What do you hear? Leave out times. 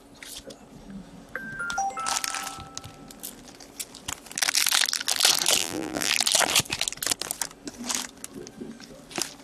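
Plastic trading-card pack wrappers crinkling and tearing as hockey card packs are opened, in three bursts.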